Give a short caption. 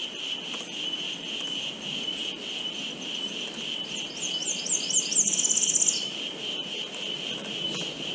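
Insects trilling steadily at one high pitch.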